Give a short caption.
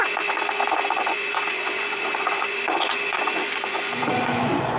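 Small metallic clicks and rattles as the screws and cover of a small metal enclosure are worked loose and lifted off.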